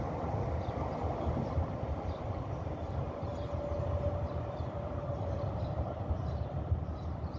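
Metro-North electric multiple-unit commuter train pulling away down the track, its wheels on the rails making a steady low rumble, with a brief steady whine near the middle.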